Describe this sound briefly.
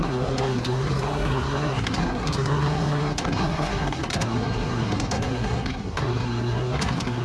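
Inside the cabin of a 2007 Subaru WRX STI rally car with a 2.0-litre turbocharged flat-four at speed on a gravel stage: the engine runs hard, its pitch climbing and dropping in steps through the gear changes. Frequent sharp cracks and clatters sound over it.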